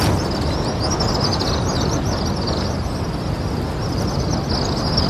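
Outdoor ambience with a steady high-pitched chirping chorus.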